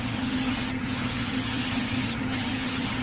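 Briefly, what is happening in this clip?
Airbrush hissing as it sprays metallic acrylic paint onto a plastic model-car body.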